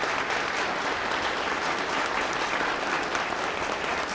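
Audience applauding: many people clapping together in a steady, loud patter that holds throughout.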